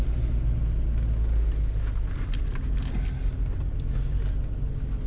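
Off-road vehicle's engine and drivetrain running with a steady low rumble, heard from inside the cab, as it crawls up a rocky trail. A few short knocks and rattles come about two to three and a half seconds in, the kind made by the tyres and body going over rocks.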